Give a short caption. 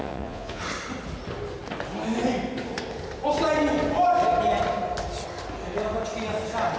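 Men shouting encouragement in an echoing stairwell, mixed with the knocks of boots on the stairs as a firefighter in turnout gear climbs.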